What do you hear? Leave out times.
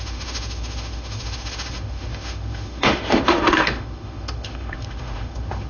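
Cajun seasoning being shaken from its canister over a pan of creamy penne.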